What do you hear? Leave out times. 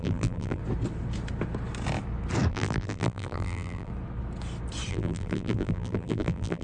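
Steady low rumble of a car cabin, with many short scrapes and clicks from a phone being handled close to its microphone.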